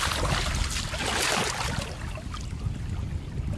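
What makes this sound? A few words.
water splashing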